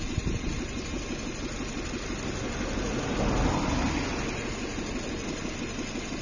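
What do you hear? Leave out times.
Chevrolet Spark's small petrol engine idling steadily, with the bonnet open.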